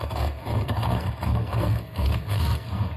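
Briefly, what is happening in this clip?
A long knife sawing back and forth through a baked focaccia loaf on a wooden board: two bouts of quick rasping strokes as the crust and crumb are cut.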